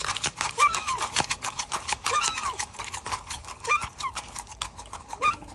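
A seagull pecking fast into a cup of soaked mealworms, its beak clacking rapidly against the cup and food at about ten clicks a second, with a few short squeaks about every second and a half.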